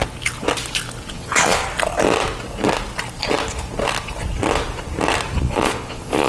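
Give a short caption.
Close-miked chewing of crispy baked pork belly skin.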